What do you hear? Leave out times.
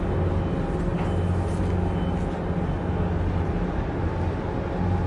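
Low, steady drone of ship diesel engines from the harbour tug and the passing container ship.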